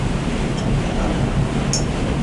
Recording from inside the old water mill at Husån rapids, Trehörningsjö. The mill is of the type called skvaltkvarn with horizontal millstones. The recordings starts just before the water stream is lead to the mill wheel, and then during the water is streaming and turning the millstone. Recording was made during the soundwalk on the World Listening Day, 18th july 2010.